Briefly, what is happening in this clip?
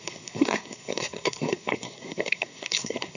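A person biting off and chewing a dry, porous chunk of edible clay: irregular crisp crunches and crackles throughout, with a few louder bites now and then.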